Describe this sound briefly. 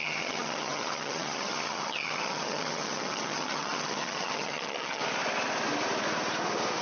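Outdoor ambience: a steady hiss.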